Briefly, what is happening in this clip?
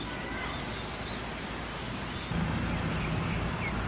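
Outdoor garden ambience: a steady high drone of insects with a few short bird chirps over a low rumble.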